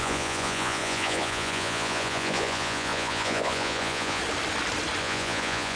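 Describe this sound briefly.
Shallow stream water running steadily.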